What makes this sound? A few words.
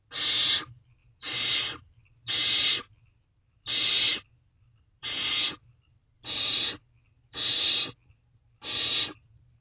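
barn owlet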